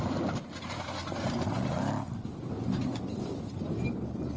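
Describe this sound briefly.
Off-road race vehicles' engines passing at speed, the engine note rising and falling again and again as the throttle comes on and off.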